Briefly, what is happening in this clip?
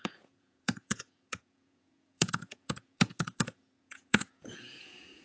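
Computer keyboard keystrokes typing a password in short irregular runs, with a few mouse clicks.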